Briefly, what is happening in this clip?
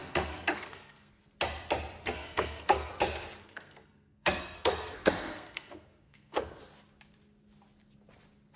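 Hand hammer striking a steel punch bit against a leaf-spring mounting bolt to drive it out of its worn rubber bushing.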